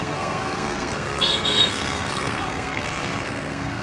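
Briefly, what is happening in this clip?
Engine of a radio-controlled YAK54 model airplane droning steadily in flight, its pitch shifting slightly.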